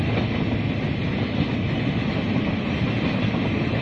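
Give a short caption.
Loaded flat wagons of a long freight train rolling over a concrete railway viaduct, a steady loud noise of wheels on rails.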